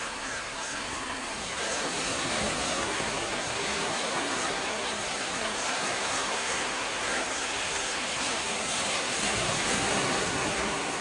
Ocean Waves Loop - Day
Recorded with Zoom H5 at night in Maine, USA. Same as my "Ocean Waves Loop - Night" sound but overdubbed squeaky toy sounds to imitate seagulls in the day.
ocean, field-recording, day, waves, sea, beach